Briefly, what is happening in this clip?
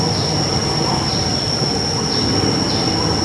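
Steady high-pitched insect drone, a single unbroken tone.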